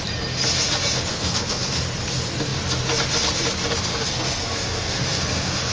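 Electric potter's wheel running with a steady low hum, with continuous scratchy rubbing and scraping against the spinning clay bowl.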